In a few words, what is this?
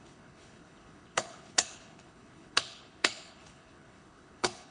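wood chopping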